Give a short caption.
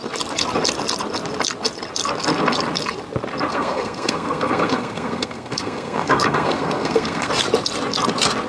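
Close-up eating sounds: wet chewing and slurping of sauced enoki mushrooms and fruit, with many short sharp clicks throughout from the metal fork and the mouth.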